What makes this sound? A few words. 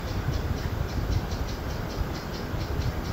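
bird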